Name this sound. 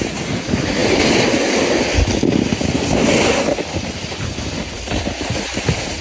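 wind and snowboard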